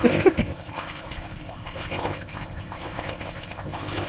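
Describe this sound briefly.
Wading steps through a shallow, rocky creek.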